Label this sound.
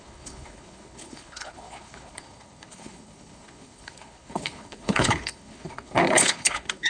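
knocks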